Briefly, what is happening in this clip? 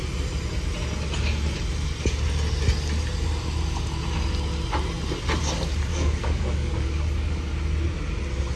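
Heavy diesel machinery idling, a steady low rumble, with a few scattered knocks.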